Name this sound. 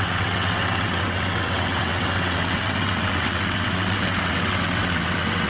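tractor engine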